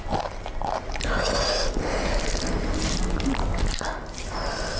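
Close-miked eating sounds: a person chewing with many wet mouth clicks and crisp crunches, while a hand tears lettuce and mixes rice on a banana leaf.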